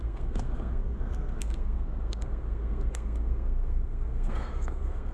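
Plastic food container handled while its sealed lid is picked at to open it: scattered sharp plastic clicks and crackles over a steady low hum.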